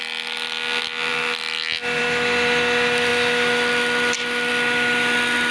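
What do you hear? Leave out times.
Woodworking jointer machine running with a steady pitched hum while its side-mounted spindle cutter shapes curved wooden pieces.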